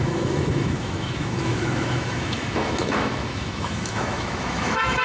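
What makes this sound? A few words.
vehicle horn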